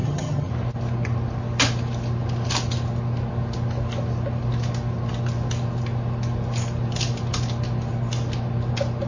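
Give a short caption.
A spatula scraping and tapping in a glass mixing bowl as thick banana bread batter is folded and scraped out into a parchment-lined loaf pan.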